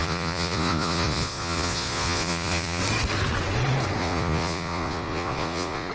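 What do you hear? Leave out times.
Homemade electric Honda CR dirt bike being ridden over a leaf-covered forest trail.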